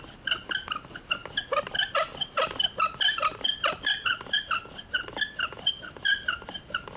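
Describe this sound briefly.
Bow drill.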